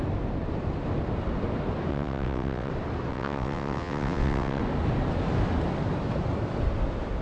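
Waves breaking and washing over a rocky shore, a steady surf, with wind rumbling on the microphone.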